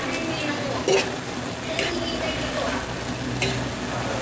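Instant pancit canton noodles sizzling in a frying pan over high heat while being tossed with a fork. The fork knocks against the pan three times, the first about a second in being the loudest.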